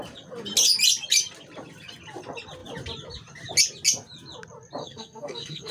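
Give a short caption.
A mix of caged birds calling: small cage birds give many quick high chirps throughout.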